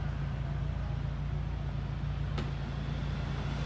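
A vehicle engine running steadily, a low, even hum with a constant tone. One short click about two and a half seconds in.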